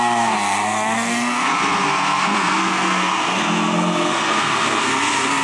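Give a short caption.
Mercedes-Benz 124-series coupé rally car's engine driven hard, its revs rising and falling again and again through gear changes and lift-offs for the bends. Several passes follow one another with short breaks between them.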